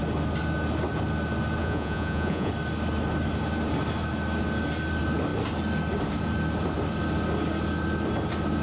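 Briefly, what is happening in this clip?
Diesel railcar running along single track: a steady engine hum under a high, steady whine, with scattered clicks from the wheels over the rails.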